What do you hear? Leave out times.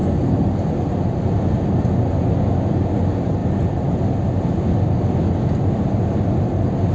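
Steady low rumble inside the cab of a Scania R500 truck cruising at motorway speed: engine, tyre and wind noise blended together, with no change in pitch or level.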